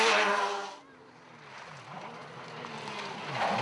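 A small rally car passes close at high revs with a loud, steady engine note. About a second in, this cuts abruptly to a quieter, more distant rally car whose engine revs drop and climb again several times, as with lifting off and gear changes.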